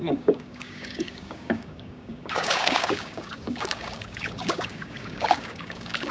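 A hooked white bass splashing at the surface as it is reeled up beside a kayak. There is a louder rush of splashing about two seconds in, more sharp splashes toward the end, and small knocks and taps throughout.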